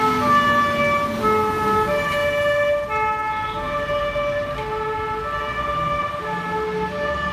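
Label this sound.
fire engine siren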